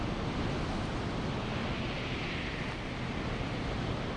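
A Shinkansen bullet train passing through the station at speed without stopping: a loud, steady rush of air and running noise. The hiss grows brighter about halfway through.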